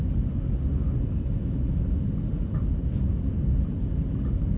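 Steady low rumble of background room noise, with a couple of faint ticks about two and a half seconds in.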